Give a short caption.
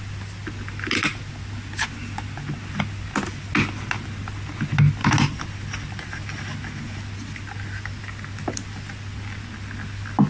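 Irregular small metallic clicks and taps of a socket-head cap screw being fitted into a lathe's motor-mount bracket and worked by hand.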